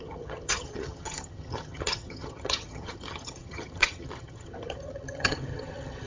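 A person chewing a mouthful of Whopper burger close to the microphone: soft, wet mouth clicks and smacks at irregular moments.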